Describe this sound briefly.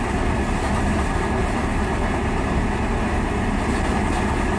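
Tractor-driven paddy threshing machine running steadily.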